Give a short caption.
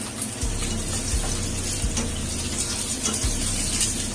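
Garlic, shallots and chilli sizzling as they fry in hot oil in a frying pan, with a steady hiss and occasional sharp little clicks as more pieces are dropped in.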